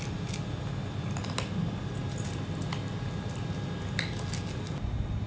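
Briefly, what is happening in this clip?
Kittens eating wet cat food from a stainless steel bowl: irregular small wet clicks and smacks of chewing and lapping, some of them against the metal.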